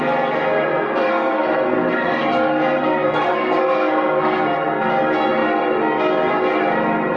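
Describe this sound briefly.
Several church bells ringing together in a full peal, their strikes overlapping into a dense, steady wash of ringing tones with no break.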